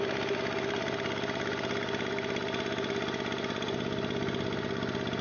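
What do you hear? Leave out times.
Engine of a two-wheel walking tractor running steadily under load as its cage wheels churn through deep paddy mud.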